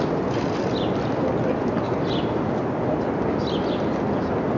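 Outdoor ambience: a bird giving short, high, falling chirps every second or so over a steady background hiss, with a few faint clicks about half a second in.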